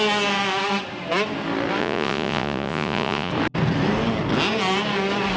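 Dirt bike engine revving up and down through the gears as it rides a motocross track, rising and falling in pitch again and again. The sound breaks off for an instant about three and a half seconds in, then the engine picks up again.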